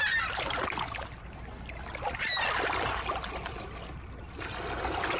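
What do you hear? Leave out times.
Small lake waves washing in over loose flat stones and draining back between them.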